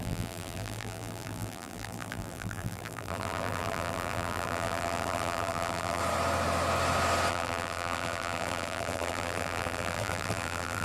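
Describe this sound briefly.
Heavy diesel engine of a Sinotruk HOWO truck running steadily: a deep, constant hum.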